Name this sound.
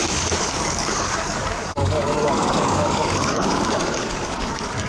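voices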